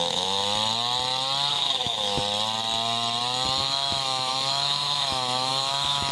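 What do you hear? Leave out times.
Two-stroke chainsaw running at high revs while ripping a log lengthwise into planks, its pitch wavering as the load on the chain changes.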